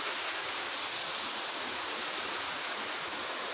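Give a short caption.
Small waterfall: water pouring over rocky ledges in a steady, even rush.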